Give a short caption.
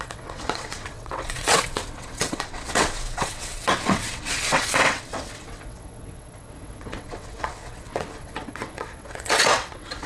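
Trading-card pack wrapper crinkling and tearing as it is handled and opened by hand, in several short bursts with quieter gaps between.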